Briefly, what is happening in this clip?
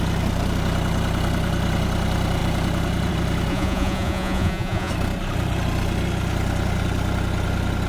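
John Deere tractor's diesel engine idling steadily, with a few brief knocks along the way.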